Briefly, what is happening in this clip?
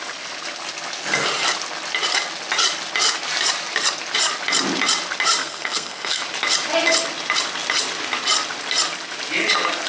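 Spatula stirring a thick eggplant masala in a metal kadai over the flame, a steady sizzle under repeated scraping strokes against the pan.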